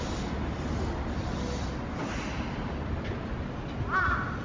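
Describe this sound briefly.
Yokohama Minatomirai Railway Y500 series electric train standing at the platform, its equipment giving a steady low hum.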